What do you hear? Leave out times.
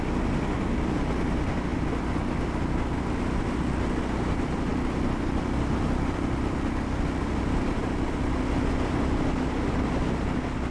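Royal Enfield single-cylinder motorcycle running steadily at cruising speed, its engine mixed with steady wind rush.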